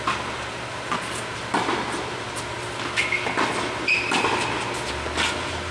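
Tennis balls being struck by rackets and bouncing on an indoor hard court during a doubles rally: a string of sharp pops, the loudest about two seconds in and again past four seconds. Two brief high squeaks of court shoes come in the middle, over a steady low hum.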